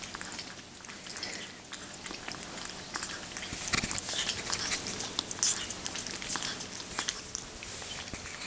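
Ferrets lapping and slurping a runny soup mash from bowls: an irregular run of small wet licks and clicks.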